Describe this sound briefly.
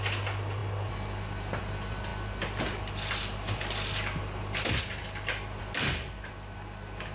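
Steady low electrical hum of a metro train car, with a few sharp knocks and clunks.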